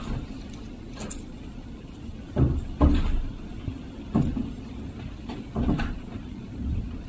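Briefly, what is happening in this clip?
Thin stainless steel skewers being handled in a bundle, clicking and knocking against each other and the tabletop at irregular moments.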